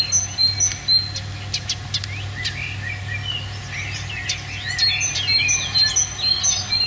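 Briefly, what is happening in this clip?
Songbirds singing.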